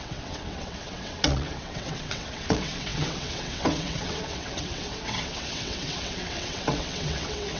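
Meat and sliced onions sizzling in a non-stick wok while a spatula stirs them, with a steady frying hiss and several sharp knocks as the spatula strikes the pan.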